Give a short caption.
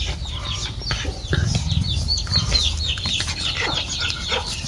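Chickens clucking.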